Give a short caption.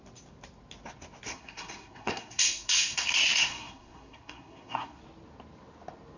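Cardboard shipping box being opened and handled by hand.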